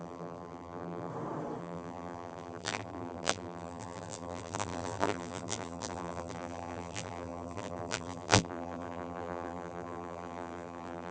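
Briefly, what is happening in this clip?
Scattered clicks and knocks of someone moving about inside a Citroën car.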